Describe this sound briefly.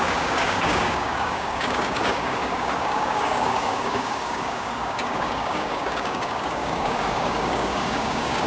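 Restored early-1900s electric museum tram running along street rails: a steady rumble and rattle of the car and its wheels on the track.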